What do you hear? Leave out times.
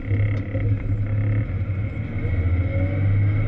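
Volvo L70 wheel loader's diesel engine heard from inside the cab, its speed rising and falling as it pushes a blade of wet snow.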